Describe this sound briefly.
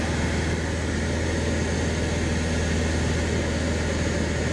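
Propeller engine of a single-engine light aircraft droning steadily in cruise flight, heard inside the cockpit as a constant low hum.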